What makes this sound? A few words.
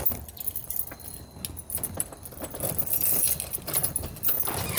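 keys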